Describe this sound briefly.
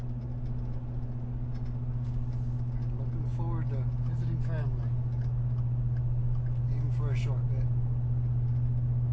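Steady low drone of a pickup truck's engine and exhaust heard inside the cab at highway cruising speed. The exhaust runs through a Roush aftermarket muffler with an added upstream resonator and still drones into the cabin.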